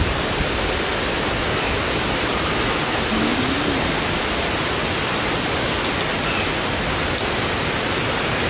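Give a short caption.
Steady rushing of storm wind and rain, with gusts buffeting the microphone.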